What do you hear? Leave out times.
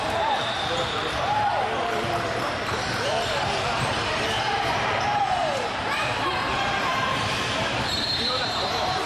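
Indoor basketball game sound: a basketball bouncing on the hardwood court amid a steady chatter of crowd and player voices echoing in a large gym.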